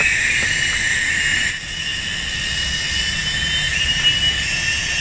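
A steady, high-pitched chorus of forest insects with a hiss above it. It drops suddenly in level a little under two seconds in, then carries on more faintly.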